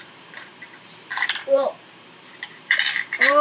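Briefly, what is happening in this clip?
Small plastic toy figurines and a plastic toy sleigh tapping and clicking on a wooden table in light, scattered knocks.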